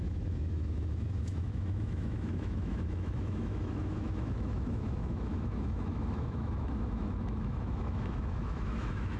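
Steady low rumble of a car driving, the road and engine noise heard from inside the cabin.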